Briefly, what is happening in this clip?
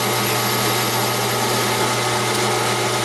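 Metal lathe running steadily while single-point threading a titanium suppressor tube, with the threading tool inside the bore.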